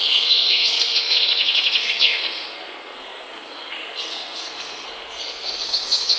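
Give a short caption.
Songbirds singing: rapid, high trilled phrases one after another.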